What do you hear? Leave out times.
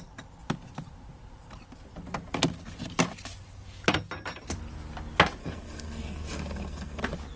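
Handling knocks and thumps as portable inverter generators in plastic housings are lifted off and set down on a fiberglass boat's generator tray, with a few light clinks of a strap buckle.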